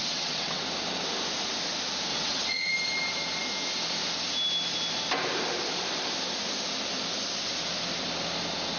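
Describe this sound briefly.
Forway WS65 skid steer loader's diesel engine running loud and steady with its hydraulics working the lift arms and bucket. Now and then there are sharp metallic knocks and brief high squeaks.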